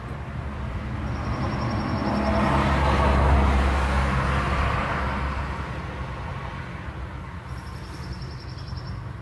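A vehicle passing: a rumble that rises to a peak about three seconds in, then fades. Two short, high, rapid trills sound faintly, one about a second in and one near the end.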